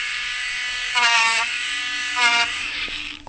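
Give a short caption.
Sakura battery-powered electric eraser running as it is pressed to pencil shading.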